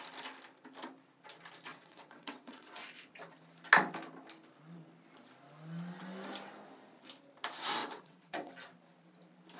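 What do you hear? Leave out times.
Workshop work on a wooden build: a small power tool running in short spurts.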